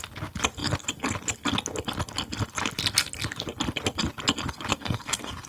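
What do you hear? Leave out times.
Close-miked chewing of whelk meat, a steady run of wet, squishy mouth clicks and smacks with no pauses.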